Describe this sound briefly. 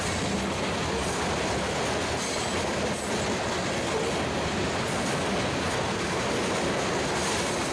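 Freight train of covered hopper cars rolling steadily past, steel wheels clattering over the rails.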